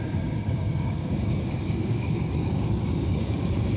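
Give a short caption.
MTR East Rail line MLR electric train pulling out of the station and accelerating away.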